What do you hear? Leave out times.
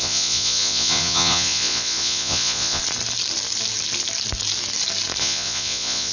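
Fresh curry leaves and dried red chillies sizzling in hot coconut oil with popped mustard seeds, stirred with a wooden spatula.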